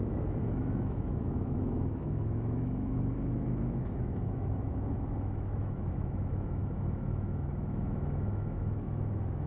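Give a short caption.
Harley-Davidson Road King's V-twin engine running under way, over a steady low wind rumble, its pitch dropping and climbing again several times as the bike slows and pulls away.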